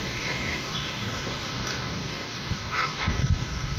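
Street traffic noise with a short car horn toot about three seconds in; a fainter, higher brief toot sounds under a second in.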